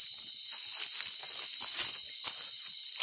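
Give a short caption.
Crickets chirping in a steady high-pitched chorus, with irregular rustling and crunching from someone walking through undergrowth.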